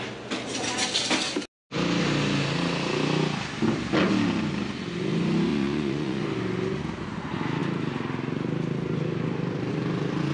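Suzuki GSX-R sport bike engine running under way, its pitch rising and falling as the revs change, over wind rush. There is a short silent gap about one and a half seconds in, before the engine note comes in loud.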